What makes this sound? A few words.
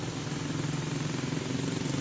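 motorcycle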